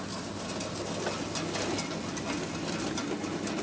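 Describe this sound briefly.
Heavy diesel machinery engine running steadily, with scattered clatter and knocks over it.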